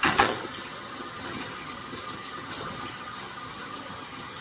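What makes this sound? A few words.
kitchenware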